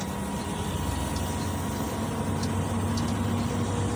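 Steady low hum of a vehicle driving through floodwater, heard from inside its cabin, over a wash of water noise and a few faint ticks.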